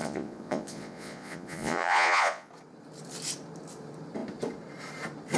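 Handmade wooden skewed rabbet plane cutting a rebate along a board's edge: two strokes, each a brief swish of cutting under a second long, about one and a half seconds in and again near the end, taking a very shallow full-width shaving. Small clicks and taps between the strokes.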